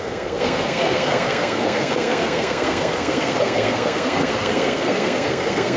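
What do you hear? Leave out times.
Steady rush of running water from a stream swollen by rain and flood.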